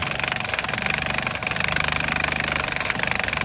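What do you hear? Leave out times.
Milwaukee cordless 1-inch impact wrench hammering in one long unbroken run as it drives a helical pile, lengthened with extensions, down through the soil.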